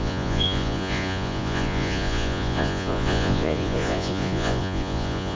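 Monark cycle ergometer flywheel spinning steadily as it is pedalled with no resistance during the cool-down, a low, even whir.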